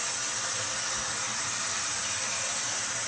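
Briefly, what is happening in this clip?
Kitchen tap running a steady stream of water into a stainless steel pot of seasoned meat and onions.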